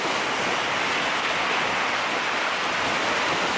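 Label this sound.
water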